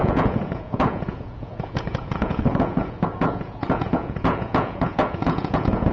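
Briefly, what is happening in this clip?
Paintball markers firing in rapid strings of sharp pops, several guns at once.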